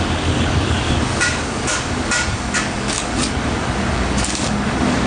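Stick-welding arc crackling and sizzling as a rod electrode welds a joint in square steel tubing, with irregular sharp pops. A low steady hum runs underneath.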